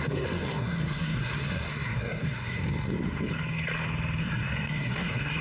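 Tractor engine running steadily, a low even hum, partly covered by irregular rustling for the first half.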